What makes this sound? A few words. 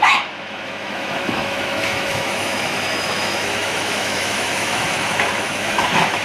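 dog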